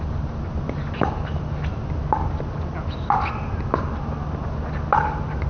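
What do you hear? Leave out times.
Pickleball rally.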